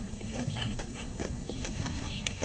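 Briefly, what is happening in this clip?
Chewing close to the microphone: a scatter of small wet clicks and crunches over a low steady hum.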